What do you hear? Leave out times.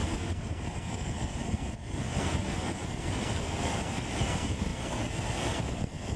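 Loud, steady rush of a waterfall pouring over a wide rock ledge into a fast river, with wind rumbling on the microphone.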